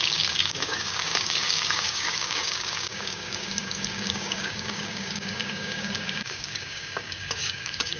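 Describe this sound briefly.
Onions and red chillies deep-frying in hot oil in a wok, a steady loud sizzle.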